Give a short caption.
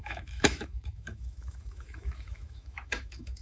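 Scattered sharp clicks and knocks of small objects being handled.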